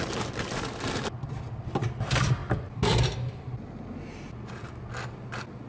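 Kitchen handling sounds while making scrambled eggs. Beaten eggs hiss as they hit the hot pan for about a second, then come several sharp clicks and knocks of utensils and containers, the loudest two near the middle and a few lighter ones later.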